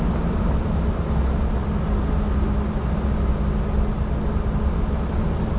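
Van driving on a dirt road: a steady low engine hum with tyre and road noise from the unpaved surface.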